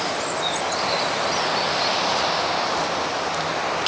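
Steady rushing outdoor background noise, such as breeze and distant surf, with a few faint high bird chirps in the first second or so.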